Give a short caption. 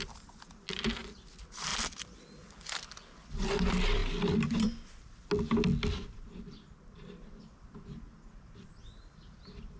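Irregular knocks and clatter of a wooden board and tools being handled on a workbench.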